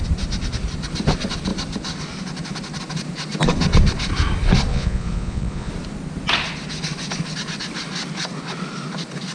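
A cloth rag rubbing wood stain onto a wooden door jamb, making a fast, scratchy scrubbing with a few sharp taps against the wood.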